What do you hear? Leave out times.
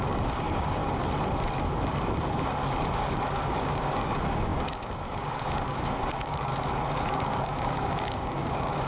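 Wind rush and road rattle picked up by an action camera mounted on a racing bicycle riding in a bunch: a steady loud rush with constant crackling from vibration.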